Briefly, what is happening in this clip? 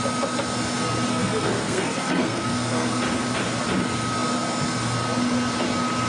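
Hand-held hot-air plastic welder's blower running steadily with a thin high whine, as it heats a roofing-membrane pipe-boot flashing to weld it.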